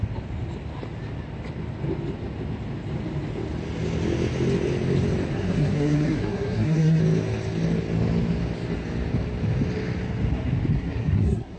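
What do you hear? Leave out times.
A motor vehicle passing, its engine note rising and falling over a low rumble.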